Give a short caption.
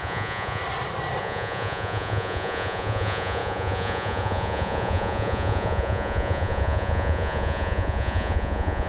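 Airbus A321-231's two IAE V2500 turbofan engines at takeoff thrust during the takeoff roll.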